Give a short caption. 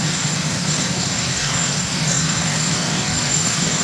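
Sikorsky VH-3D Sea King helicopter (Marine One) running on the ground, its twin turboshaft engines giving a loud, steady whine with a high, unchanging tone over a deep rotor hum.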